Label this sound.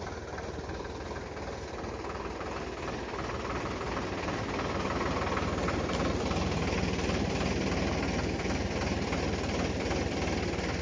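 engine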